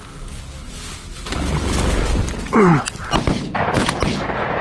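A quick volley of about five shotgun shots from more than one gun at a flushed quail, preceded by a short falling cry.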